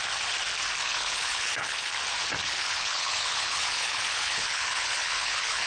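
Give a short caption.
Julienned beef strips searing in butter and oil in a very hot wok over high heat: a steady sizzle.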